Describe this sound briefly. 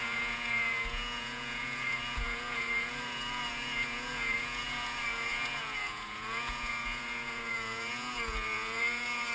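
Snowmobile engine running hard on a deep-powder hill climb, its pitch rising and falling with the throttle.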